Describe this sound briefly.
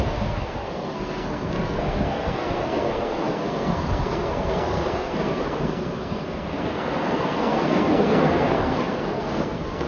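Sea waves washing against the rocks of the shoreline, swelling and easing in slow surges.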